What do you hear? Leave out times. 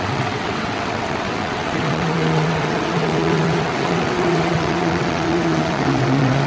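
Floodwater rushing over a waterfall: a steady, dense rush of water noise.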